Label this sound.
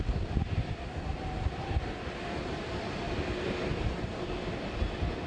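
jet engine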